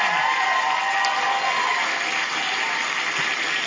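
Studio audience applauding, with a faint held tone through the first two seconds.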